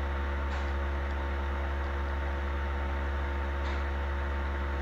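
Steady low electrical mains hum from the recording setup, with two faint ticks about a second in and near the end.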